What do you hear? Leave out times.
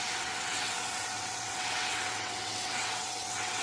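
Vacuum cleaner running steadily with a dusting brush on its wand.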